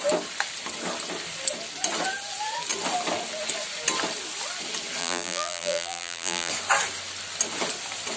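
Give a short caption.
A flat metal spatula stirring and scraping chicken curry in a metal kadai, with frequent clicks and scrapes against the pan over a steady sizzle of frying.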